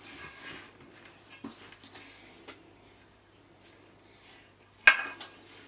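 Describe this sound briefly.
Hands kneading soft yeast dough in an enamel basin, a quiet irregular working of the dough with a few light knocks against the bowl.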